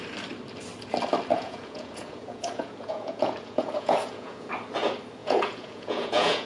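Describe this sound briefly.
A person drinking from a paper soda cup: irregular clicks, knocks and swallows as the cup is handled and drunk from.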